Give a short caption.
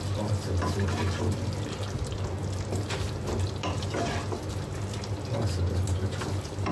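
Wooden spoon stirring thick chicken curry masala in a pot.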